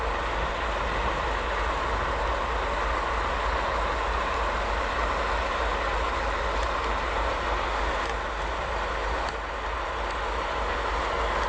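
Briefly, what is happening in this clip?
Diesel locomotives, a GE B40-8W and a small maintenance switcher, running steadily with a constant low rumble as they push flatcars slowly along.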